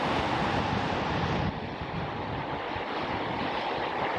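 Small waterfall spilling over a rock ledge into a stream: a steady rush of falling water.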